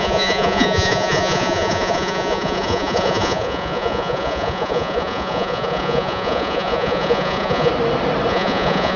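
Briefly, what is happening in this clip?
Freightliner Class 66 diesel locomotive and its train of hopper wagons rumbling past.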